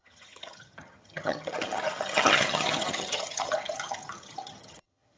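Soapy water sloshing and splashing in a plastic bucket as a motorcycle's plastic coolant reservoir is scrubbed and swished through it by hand, with drips and small knocks of plastic. It is loudest in the middle and cuts off suddenly near the end.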